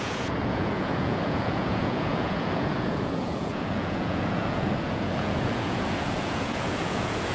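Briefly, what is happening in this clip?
River weir in full flood flow: a steady, loud rush of water churning through the weir gates and the white water below.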